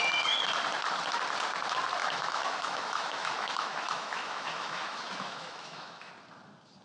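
Audience applause: many hands clapping, with a whoop right at the start, dying away over the last couple of seconds.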